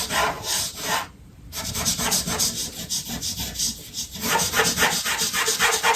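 Rolled-up tissue paper rubbing back and forth over charcoal on drawing paper, blending the shading in quick, even strokes of about four to five a second, broken by two short pauses.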